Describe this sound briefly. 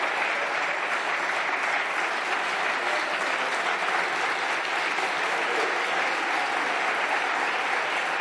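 Many people applauding in a parliamentary chamber: a dense, even clatter of clapping hands that holds at a steady level, the ovation after a deputy's speech.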